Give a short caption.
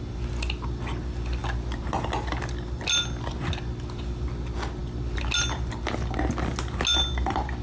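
A small tap bell pressed repeatedly by a golden retriever puppy's paw, giving about ten short dings spread unevenly. Between the rings the puppy crunches and chews reward treats.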